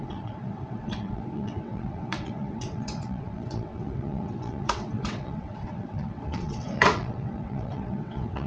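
Scattered small plastic clicks and taps from handling a pistol-grip RC car transmitter, with two sharper clicks about five and seven seconds in, the second the loudest.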